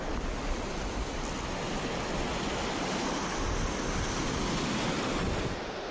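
Small waves washing up the beach in a steady rush of surf, with some wind on the microphone.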